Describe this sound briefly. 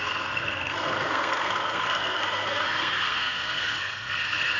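A hand-held turning tool cutting the inside of a wooden bowl spinning on a lathe: a loud, rough scraping of shavings being cut. It breaks off briefly several times, leaving the low hum of the running lathe.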